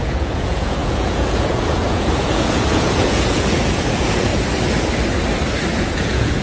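Rough sea surf washing and breaking over concrete tetrapods at the foot of a breakwater: a steady rushing noise that swells a little in the middle.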